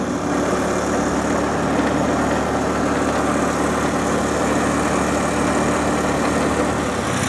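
Small motor scooter's engine running steadily as it rides along, with a steady rushing noise over the engine hum.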